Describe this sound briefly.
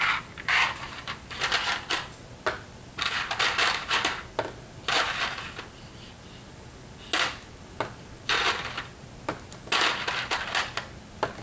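Knockoff LEGO-style plastic building bricks being handled and pressed together: irregular clicks and clatter in short bursts.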